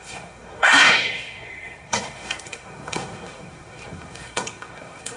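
Stainless steel cookware: one loud metal clang about half a second in that rings on for about a second, then light taps and scrapes of a metal ladle in a pot of boiling soup.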